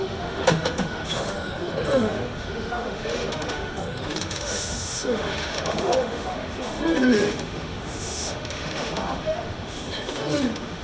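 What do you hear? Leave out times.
Gym leg-exercise machine in use.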